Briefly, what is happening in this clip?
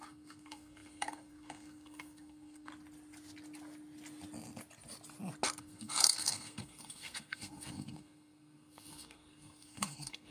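French bulldog eating dry kibble from a metal bowl, its eating and breathing noises coming in short irregular bursts.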